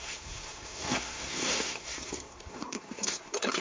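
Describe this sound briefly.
Rustling of a quilted nylon jacket as someone moves about while handling camping gear, in irregular bursts with a few light knocks and clinks as items are set down.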